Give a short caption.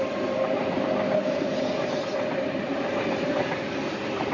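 Double-deck electric trains running past at close range.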